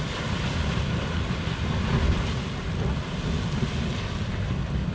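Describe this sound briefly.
Wind buffeting the microphone in a steady low rumble, over a continuous rushing hiss from a steaming geyser cone.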